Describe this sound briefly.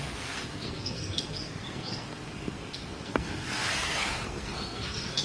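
Small birds chirping in short calls, over a wood fire burning with scattered crackles and pops.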